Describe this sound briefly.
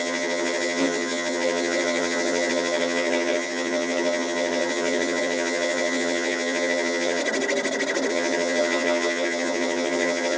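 Diamond whetstone of a guided knife sharpener worked continuously along a steel blade.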